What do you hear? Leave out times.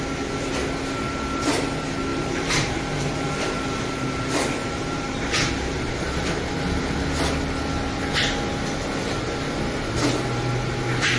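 Steady mechanical hum from an automatic lavash bread line's oven and conveyor.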